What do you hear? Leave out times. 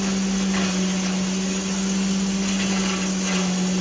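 Belt-driven corn grinder running under its electric motor, a loud steady hum with a high hiss over it. Its pitch steps down slightly a couple of times, and a few sharp knocks come now and then.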